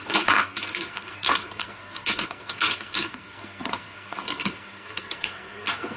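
Spice jars and plastic tubs clacking as they are set down one after another into a plastic storage basket: quick, irregular knocks and clicks, several a second.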